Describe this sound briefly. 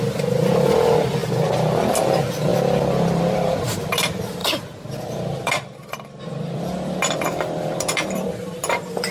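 Rusty steel parts of a pair of metal shears clicking and clinking together as they are handled and fitted.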